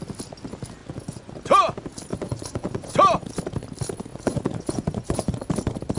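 Horse's hooves clattering in rapid hoofbeats on hard ground as it is ridden, with a short shout about one and a half seconds in and another about three seconds in.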